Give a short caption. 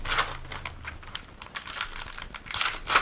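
Foil wrappers of Panini Prizm basketball packs crinkling and tearing as the packs are opened by hand, in irregular rustling bursts.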